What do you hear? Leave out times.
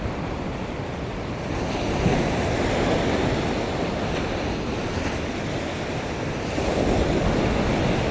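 Ocean surf breaking on a sandy beach, a steady wash that swells louder several times as waves come in, with wind rumbling on the microphone.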